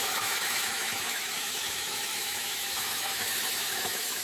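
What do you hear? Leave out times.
Marinated roast beef joint sizzling and spattering in hot oil in a stainless steel pot, a steady loud frying hiss with scattered crackles and pops; the heavy spatter comes from the wet lemon marinade on the meat.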